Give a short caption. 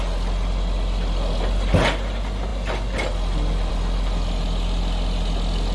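Mack Superliner log truck's diesel engine running steadily while its knuckleboom loader works, with a few sharp knocks as the timber mats are handled.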